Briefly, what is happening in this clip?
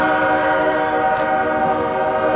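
Diesel locomotive air horn sounding in one long, loud chord as a passenger train approaches.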